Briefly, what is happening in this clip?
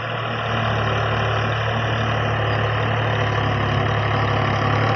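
Fiat 480 tractor's diesel engine running steadily as it works a tilled field.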